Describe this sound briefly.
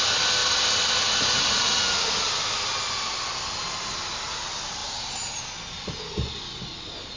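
Electric drill with a water-fed diamond core bit drilling wall tile.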